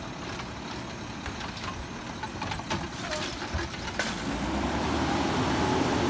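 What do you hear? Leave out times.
Mack side-loader garbage truck running at the curb, with air-brake hisses and several sharp metal clanks from the truck's body.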